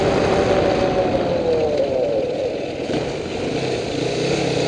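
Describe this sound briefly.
ATV engine running at a steady throttle while riding.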